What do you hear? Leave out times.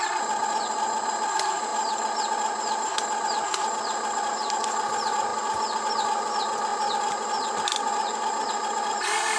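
Huina 1592 RC excavator's electric motors whining steadily as it works its arm and bucket, with a lower motor note that cuts in and out as different functions start and stop.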